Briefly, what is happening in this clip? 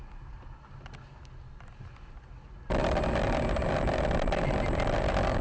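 Low, steady rumble of a vehicle on the move, as picked up by a dash cam.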